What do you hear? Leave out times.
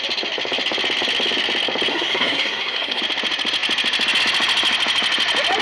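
Motorcycle engine running, a rapid, even stutter of firing pulses that starts suddenly and grows gradually louder as it approaches.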